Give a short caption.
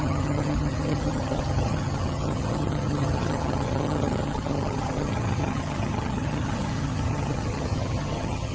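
EvoQuip Colt 800 tracked mobile screener's diesel engine running steadily as the machine moves on its tracks, with a deep, even hum and a higher hum that comes and goes.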